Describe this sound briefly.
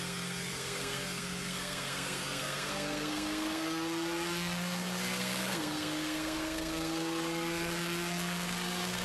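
Porsche 718 Clubsport's naturally aspirated flat-six heard from inside the car at full race pace. Engine pitch climbs with the revs and drops back at each gear change.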